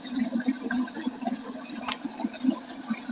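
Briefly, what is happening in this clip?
A small stream of water spilling over a rock ledge into a pool, a steady bubbling trickle.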